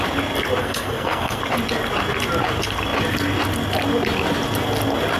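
Close-up eating sounds: fingers mixing rice with mashed roasted eggplant on a metal plate, with chewing, making many small irregular clicks and squelches over a steady low hum.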